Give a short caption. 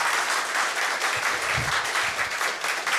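Audience applauding: a steady stretch of many hands clapping.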